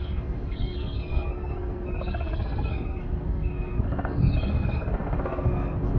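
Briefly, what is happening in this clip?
Wind and engine rumble on a ferry's open deck, with a steady hum underneath.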